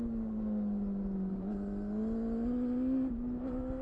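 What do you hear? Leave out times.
BMW S1000RR inline-four engine heard from the rider's seat, running through an Akrapovic exhaust. Its note rises and falls smoothly with the throttle through a run of bends.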